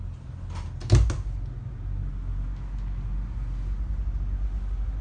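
A single sharp knock, like a door or cupboard being bumped, about a second in, over a steady low hum; a fainter click comes near the end.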